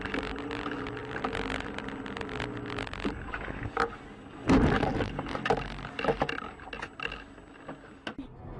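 Car cabin noise picked up by a dashcam: a steady low hum with many short clicks and knocks, and one loud thump about four and a half seconds in.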